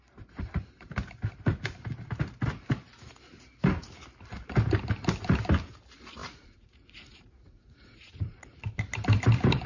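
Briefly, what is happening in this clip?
Hammer blows on a steel punch set in a John Deere L130 front wheel hub, driving out the old bushing. There is a short run of strikes.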